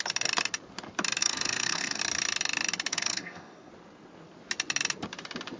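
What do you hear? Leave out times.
Sailing-yacht cabin-top winch ratcheting as its handle is cranked: rapid pawl clicking in two long runs.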